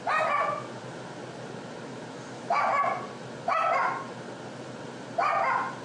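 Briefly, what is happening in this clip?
A dog yapping.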